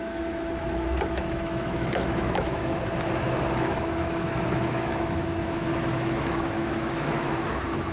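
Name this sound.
model train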